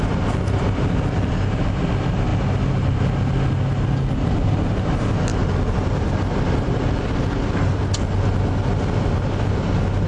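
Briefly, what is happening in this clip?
Steady road and tyre noise with a low engine hum, heard from inside a car's cabin while driving on a snowy road. A few faint ticks are scattered through it.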